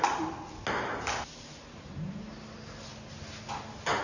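Table-tennis ball clicking off the paddles and table during a rally, several sharp hits in the first second and a half, then a lull, then two more hits near the end. A faint low hum comes in about two seconds in.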